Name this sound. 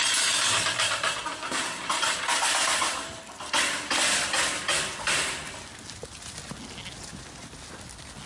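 sheep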